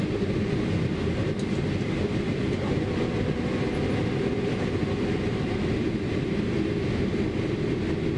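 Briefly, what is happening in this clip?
Steady cabin noise inside a Swiss Boeing 777-300ER on approach: the low drone of its GE90-115B engines blended with rushing airflow, heard through the cabin wall at a window seat.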